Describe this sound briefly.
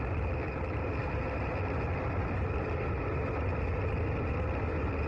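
Steady wind rush over an action camera's microphone with tyre and road noise from a road bike riding at about 40–50 km/h, an even, unbroken rumble with a faint steady whine above it.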